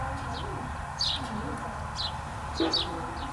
Burland Croft Trail, Trondra, Shetland, UK - Rooster on the Burland Croft Trail
This is a recording of the rooster that lives on the Burland Croft Trail; an amazing place run by Tommy and Mary Isbister. Tommy and Mary have been in Trondra since 1976, working and developing their crofts in a traditional way. Their main aim is to maintain native Shetland breeds of animals, poultry and crops, and to work with these animals and the environment in the tried-and-tested way that kept countless generations of Shetlanders alive in the past. The Burland Croft Trail is open all summer, and Mary and Tommy were incredibly helpful when I visited them, showing me around and introducing me to all their animals and also showing me some of the amazing knitwear produced by both Mary, Tommy and Mary's mothers, and their daughter, showing three generations of knitting and textile skill.
Shetland Islands, UK, 5 August 2013, 16:16